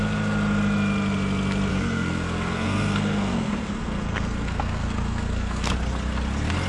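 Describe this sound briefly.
Passenger car driving slowly, heard from beside its front wheel: the engine runs with its pitch shifting up and down.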